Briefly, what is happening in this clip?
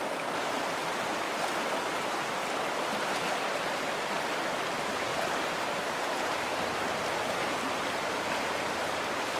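Chama River rushing over shallow, broken riffles: a steady, even rush of flowing water.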